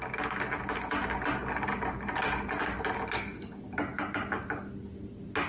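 Bar spoon stirring a cocktail in a rocks glass around a large ice cube: quick, light clicks and clinks of spoon against ice and glass, thinning out after about three and a half seconds, with one sharper click near the end.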